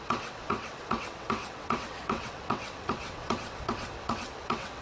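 Steel blade being stropped on a horse-butt leather strop in quick, even back-and-forth strokes, a short sharp tick about two and a half times a second. The stropping hones the edge and removes the burr.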